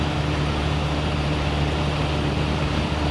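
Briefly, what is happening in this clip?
Light aircraft's piston engine and propeller droning steadily at cruise power, heard inside the cabin, with a constant low hum that holds one pitch.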